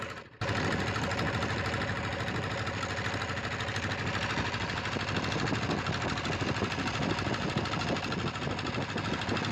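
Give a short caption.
Fishing boat's engine running steadily while the boat is underway, heard from on board.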